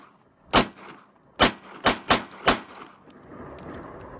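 Pistol shots from a 9 mm Parabellum SIG Sauer handgun: five sharp shots, a single one and then four in quick succession within about a second.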